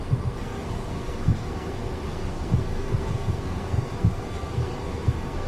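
Steady engine and avionics hum inside a business jet's cockpit as it taxis, with irregular soft low thumps.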